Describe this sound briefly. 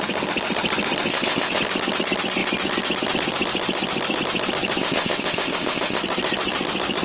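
Small model engines running with a fast, steady, even beat.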